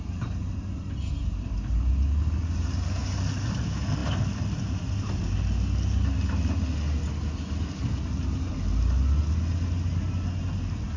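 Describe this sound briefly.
Heavy diesel machinery running: the steady low rumble of a dump truck and wheel loader at work.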